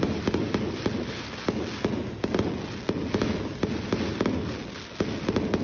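Consumer aerial fireworks launching from the ground one after another and bursting overhead: a continuous run of sharp pops and bangs, about two a second at uneven spacing.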